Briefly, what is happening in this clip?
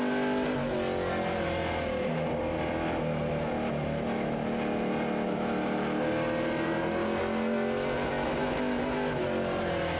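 A loud engine running continuously under load.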